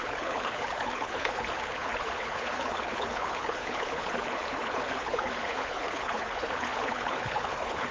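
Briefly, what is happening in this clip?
Shallow, rocky creek running over a riffle of stones: a steady rush and babble of water.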